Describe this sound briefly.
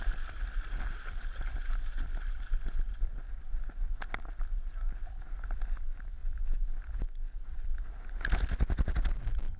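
Heavy rumble and sloshing of water against a GoPro on a vest between a swimming dog's shoulder blades as the dog paddles ashore and moves onto gravel.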